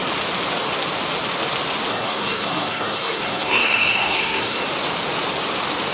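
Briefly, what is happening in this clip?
Steady rain falling, an even hiss of many drops.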